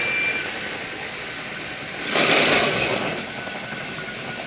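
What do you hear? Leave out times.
Small electric motor of a battery-powered toy train running with a steady, slightly wavering whine.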